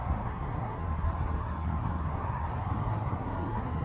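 Steady wind and road noise from a bicycle riding along a concrete sidewalk, picked up on a bike-mounted camera's microphone.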